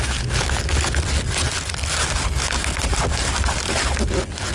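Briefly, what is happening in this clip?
Grocery bags crinkling and rustling steadily as they are carried.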